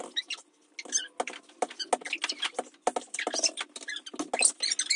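Fast, high-pitched squeaky chatter and patter: children's voices and play sounds sped up in fast motion, so that nothing deep is left in them.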